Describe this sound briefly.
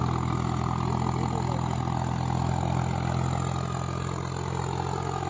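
Swaraj 735 XT tractor's three-cylinder diesel engine running steadily under load as it pulls a loaded trolley along a rutted dirt track. The engine note holds steady.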